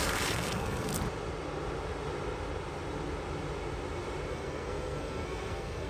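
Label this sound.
fish splash, train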